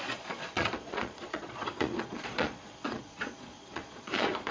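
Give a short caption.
Plastic vacuum-cleaner housing being set onto its base and pressed into place: irregular clicks and knocks of hard plastic parts.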